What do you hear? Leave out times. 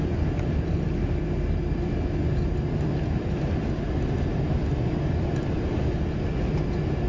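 Cabin noise of a Boeing 747-400 rolling on the ground after landing: a steady rumble from its General Electric CF6 engines and airflow.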